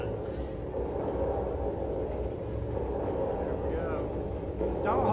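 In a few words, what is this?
laughter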